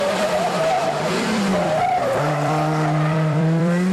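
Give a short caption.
Rally car engines running hard through several passes.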